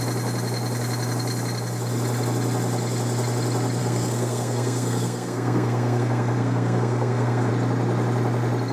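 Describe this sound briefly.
12-inch Atlas metal lathe running, a steady motor and drive hum with a rapid regular beat, while a spinning steel part is polished by hand with an abrasive pad.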